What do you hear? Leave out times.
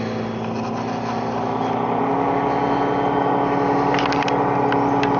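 Searey amphibious light aircraft's engine and pusher propeller running steadily as the plane skims across the water on its hull, growing louder as it approaches.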